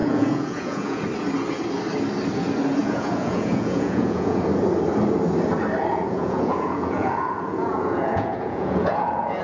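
Ghost-train car of a dark ride rolling and rattling steadily along its track.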